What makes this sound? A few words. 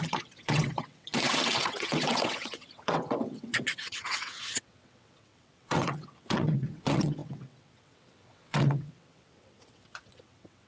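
thuds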